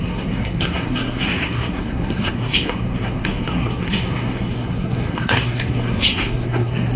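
Close-up eating sounds: chewing and sipping of noodles and soup from a ceramic bowl, with small clicks of chopsticks against the bowl and one sharper click about two-thirds of the way through, over a faint steady low hum.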